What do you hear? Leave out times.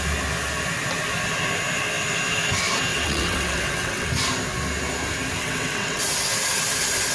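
Steam locomotive venting steam in a steady hiss.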